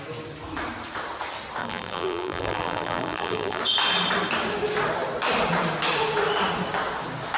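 Table tennis rally: the plastic ball clicking back and forth off the rackets and the table in a quick series of sharp pings.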